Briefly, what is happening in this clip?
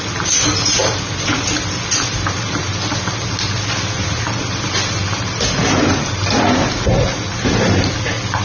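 Occasional clinks and knocks of kitchenware, such as dishes, a pan and utensils, being handled.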